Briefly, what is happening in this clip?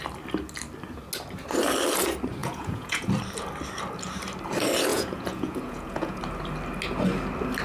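Close-miked eating sounds of people eating kodo millet dhido and chicken curry by hand: soft chewing and lip smacking.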